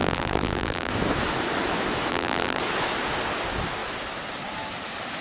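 Sea waves breaking and washing in around rocks on a sandy shore: a steady rush of surf, with a louder surge of a breaking wave just at the start.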